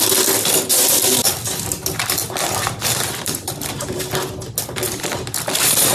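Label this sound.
LEGO bricks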